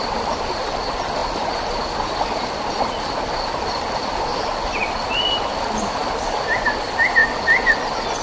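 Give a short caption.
Forest river water flowing steadily.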